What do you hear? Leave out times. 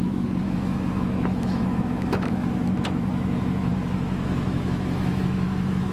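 Supercharged 5.4-litre V8 of a 2003 Ford SVT Lightning idling steadily through its cat-back exhaust.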